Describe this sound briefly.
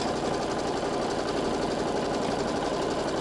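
Baby Lock Visionary embroidery machine stitching through velvet at a steady pace.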